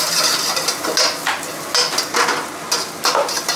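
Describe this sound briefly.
Sliced onion and capsicum stir-frying in hot oil.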